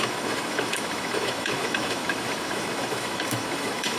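A small metal palette knife working glue into the cracks of an Arisaka Type 99's wooden stock: a handful of faint, irregular clicks and taps as the blade presses and scrapes against the wood.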